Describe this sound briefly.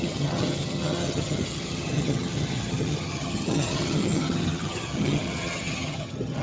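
Two-stroke petrol hedge trimmer running while cutting a hedge.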